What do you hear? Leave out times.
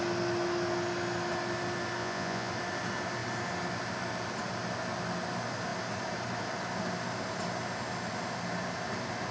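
Taylor C712 three-phase air-cooled soft serve machine running while serving: a steady mechanical hum and fan noise from its refrigeration and beater drive.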